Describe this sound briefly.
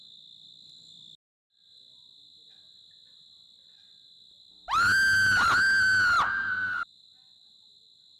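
Crickets chirring steadily.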